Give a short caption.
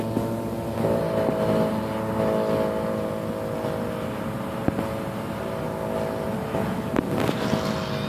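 Radio-controlled model airplane's engine buzzing in flight.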